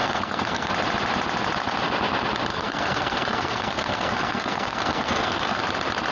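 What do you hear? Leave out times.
Many machine guns firing full-auto together: a dense, continuous barrage of overlapping shots with no pause.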